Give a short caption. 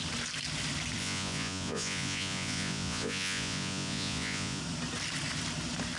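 Wonton wrappers deep-frying in hot oil, a steady sizzle, stirred with a slotted spoon that gives a few sharp taps against the pan.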